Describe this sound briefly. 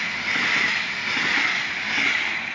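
Red passenger train passing close by.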